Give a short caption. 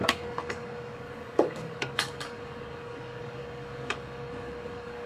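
Clicks and knocks, about nine scattered irregularly.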